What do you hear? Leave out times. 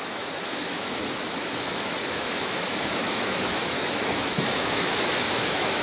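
Heavy storm surf on a rough sea, waves breaking continuously against a pier, with wind on the microphone. The noise swells at times.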